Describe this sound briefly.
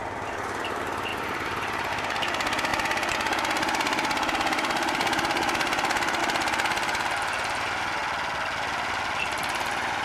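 Small engine of a homemade self-propelled drilling rig on chained, tracked wheels, running under load as the rig drives.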